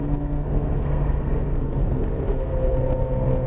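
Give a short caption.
1984 Suzuki GSX-R 400's inline-four engine running steadily under way, heard from the rider's position.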